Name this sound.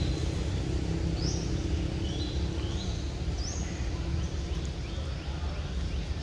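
animal chirps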